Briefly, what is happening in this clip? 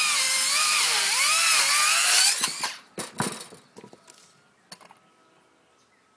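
Cordless circular saw cutting through a 2x4 rafter in three passes, a loud high whine that wavers as the blade goes through the wood. Between the passes the saw stops and there are a few knocks and clicks as the board and saw are handled.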